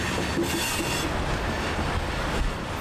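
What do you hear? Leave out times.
Freight train cars rolling past, a steady heavy rumble of steel wheels clicking over the rail joints.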